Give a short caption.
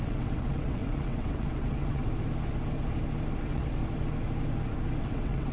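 Scania OmniLink CL94UB city bus engine idling steadily, a constant low hum that holds the same pitch throughout.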